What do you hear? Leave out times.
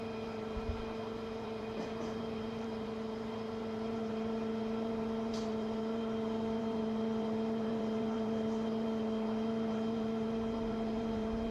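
Tilt table's drive running with a steady hum while it slowly raises the table, with a few faint knocks along the way.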